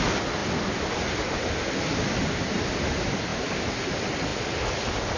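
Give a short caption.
Waterfall cascading over layered rock ledges into rough Lake Erie shore water with waves breaking, a steady rush of water with a few louder surges.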